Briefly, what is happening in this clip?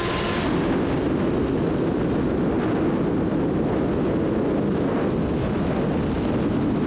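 2023 Kawasaki Ninja 1000SX's 1,043 cc inline-four running hard in sixth gear at over 200 km/h, under heavy wind rush.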